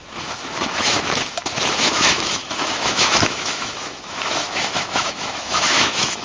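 Hammock fabric rustling and crinkling as it is stuffed by hand into its stuff sack, in irregular handfuls, with one sharper rustle a little past the middle.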